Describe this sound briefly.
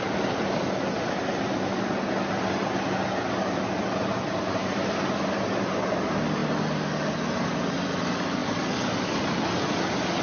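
Sherp amphibious ATV's diesel engine running under load, its note shifting down and up in steps several times, over a constant rush of its big low-pressure tyres churning through slush and water on ice.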